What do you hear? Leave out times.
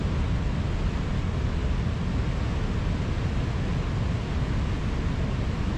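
Mountain river flowing over low rapids: a steady, unbroken rush of water, heaviest in the low end.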